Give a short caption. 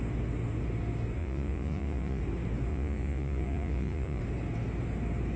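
A motor yacht's engines droning steadily under way, heard from inside the cabin.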